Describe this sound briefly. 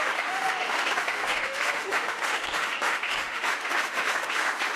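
A roomful of people applauding steadily in a standing ovation, with a couple of short voices calling out over the clapping.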